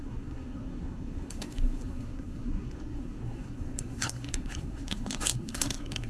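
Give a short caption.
Thin clear plastic candy wrapping crinkling and tearing in the hands: a few crackles.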